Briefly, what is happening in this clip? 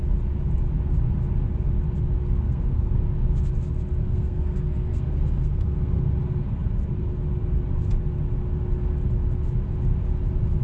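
Jaguar XF 2.7-litre V6 diesel driving, heard from inside the cabin: a steady low engine and road rumble, with a faint steady hum that comes and goes.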